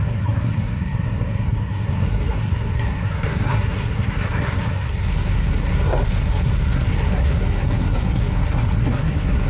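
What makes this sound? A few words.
truck engine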